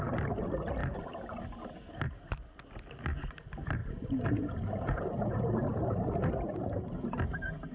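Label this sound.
scuba bubbles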